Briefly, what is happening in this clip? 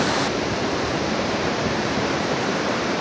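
Waterfall cascading over boulders: a steady, dense rush of falling water.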